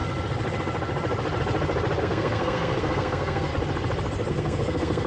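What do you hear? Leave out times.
A coaxial-rotor Kamov firefighting helicopter flying with a water bucket slung beneath it: a steady rotor beat under a high turbine whine.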